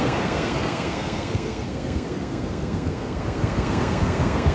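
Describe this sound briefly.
Ocean surf: a steady rush of waves breaking and washing in, swelling and easing.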